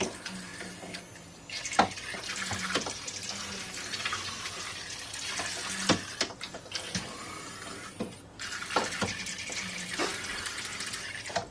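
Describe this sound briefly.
Zuru Micro Boats toy speedboats running on a water-filled plastic track, their small propellers churning and splashing the water steadily, with frequent sharp clicks and knocks.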